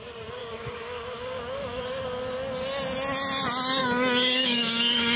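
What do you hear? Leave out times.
Two-stroke engine of a 1/5-scale gas RC truck, a Rovan Losi 5ive-T clone, revving up and down as it is driven, its pitch rising and falling with the throttle.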